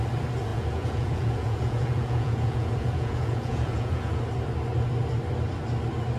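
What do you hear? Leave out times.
KONE glass elevator running between floors: a steady low mechanical hum from its drive, with faint steady tones above it.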